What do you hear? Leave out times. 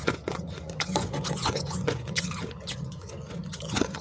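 Freezer frost and ice crunching in a dense run of short, sharp crunches.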